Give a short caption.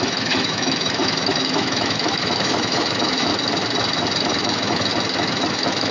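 Tractor engines running steadily, with a fast, even pulse.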